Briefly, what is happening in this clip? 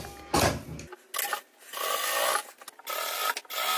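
Industrial straight-stitch sewing machine stitching bias binding onto fabric in short stop-start runs.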